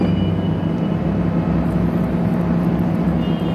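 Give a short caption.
NEMA 34 stepper motor running in repeated bursts as it is started and stopped from its controls: a steady high-pitched whine over a low hum.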